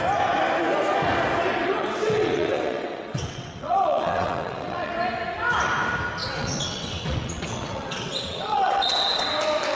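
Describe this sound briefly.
A basketball being dribbled on a gymnasium's hardwood court during live play, with repeated bounces among players' and coaches' voices calling out across the hall.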